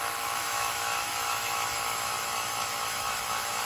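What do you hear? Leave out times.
Belt grinder running steadily with a whine while a high-carbon steel knife blade is ground and sanded against the belt. The pitch of the whine shifts a few times.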